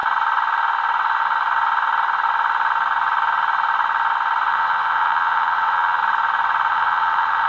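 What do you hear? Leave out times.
DCC sound decoder in a Hornby Class 87 model locomotive playing the stationary electric loco's steady idle sound through its small speaker.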